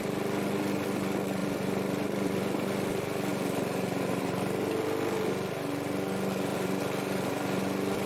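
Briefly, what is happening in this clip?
Lawn mower's small engine running steadily.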